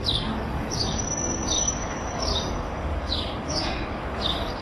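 A songbird repeating a short, high, falling chirp, about one every two-thirds of a second, over a low rumble.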